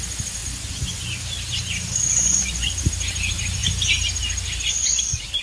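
Outdoor summer field ambience: a steady high insect trill, with birds chirping and a low rumble underneath, fading out near the end.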